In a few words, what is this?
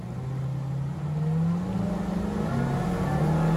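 outboard motor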